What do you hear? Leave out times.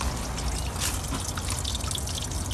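Water dripping and trickling into a shallow pool inside a rock opening, a scatter of many small drips.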